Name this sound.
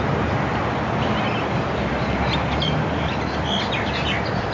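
bird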